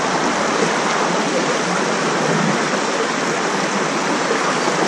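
Steady rushing of a flowing river's current, an even wash of water noise with no single events standing out.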